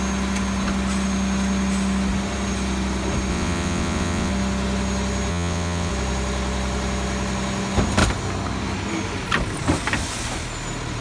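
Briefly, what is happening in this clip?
Bridgeport Trinity side-loader garbage truck running its hydraulics at raised engine revs, with a steady high whine.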